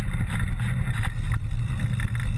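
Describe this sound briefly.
Mountain bike descending a trail, heard from a camera on the bike or rider: a steady low rumble of wind and tyres, with frequent rattling clicks from the bike over rough ground.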